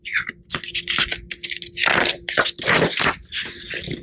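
Paper pages of a picture book being handled and turned: a string of crinkling, rustling paper sounds, loudest about two and three seconds in.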